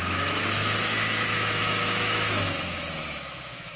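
Mahindra Bolero pickup's engine revving hard as the truck, stuck in mud, tries to pull out. The revs drop and the sound fades away after about two and a half seconds.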